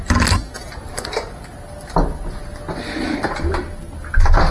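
A few separate knocks and clicks in a quiet room: a sharp click about half a second in is the loudest, with a lighter one around two seconds in and a duller thump near the end.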